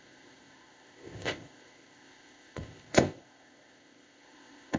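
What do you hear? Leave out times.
Mallet tapping on the alloy cover of a Zündapp KS600 gearbox casing to work it loose: a few single knocks.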